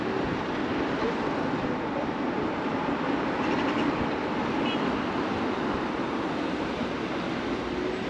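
Steady rush of wind and road noise from riding an electric bicycle in city traffic, with the sound of surrounding vehicles.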